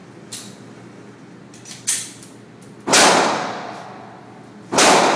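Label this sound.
handgun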